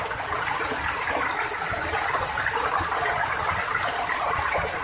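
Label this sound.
rooster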